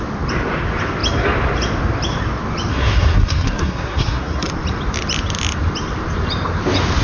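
A small bird calling with short, high chirps, about two a second, with a brief patch of sharper, higher clicks midway and a low rumble underneath.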